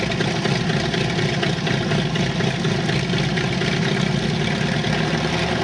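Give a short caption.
Grumman F7F Tigercat's twin Pratt & Whitney R-2800 radial engines running at low power as the aircraft taxis, a steady, even engine sound with propeller noise.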